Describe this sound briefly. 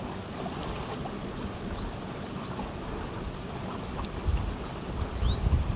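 A steady high insect chirring.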